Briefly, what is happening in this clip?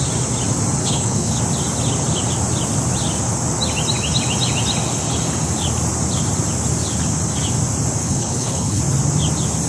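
Outdoor ambience of a steady high-pitched insect chorus and low wind rumble on the microphone.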